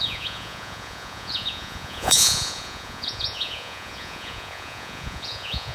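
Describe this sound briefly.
Golf tee shot.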